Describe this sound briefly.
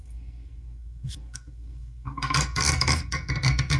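A small blade scraping and trimming a cast lure body.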